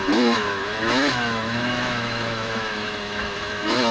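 Dirt bike engine with two quick throttle blips in the first second and a half. The engine then runs low and steady off the throttle, and the revs climb again near the end.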